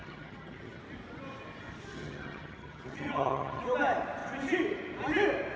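Low murmur of a large sports hall, then from about three seconds in several loud shouted calls, each falling in pitch, from people at the karate bout.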